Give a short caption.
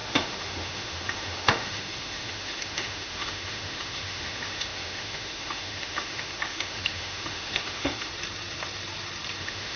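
Flour-and-egg-battered chicken pieces frying in hot oil in a pan, nearly golden brown: a steady sizzling hiss with scattered sharp pops and clicks as the pieces are turned with tongs.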